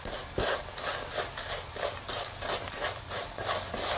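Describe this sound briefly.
Rubber spatula stirring and scraping a crushed-cookie crumb and butter mixture around a stainless steel mixing bowl: faint, irregular scraping with light clicks.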